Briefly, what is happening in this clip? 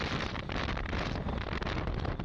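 Wind buffeting a handheld phone's microphone on a moving vehicle: a loud, steady rush of low noise with constant gusty spikes.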